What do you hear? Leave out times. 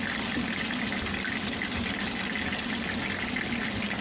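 Karaage, starch-coated chicken pieces, shallow-frying in oil in a frying pan: a steady sizzle with fine crackling.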